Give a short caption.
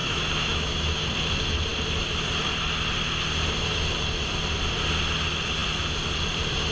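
Motorcycle cruising at steady highway speed: a steady engine hum under loud wind rushing over the helmet-mounted microphone.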